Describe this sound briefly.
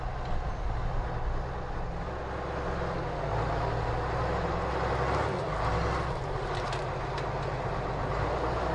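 Diesel engine of a John Deere cable skidder running as the machine works.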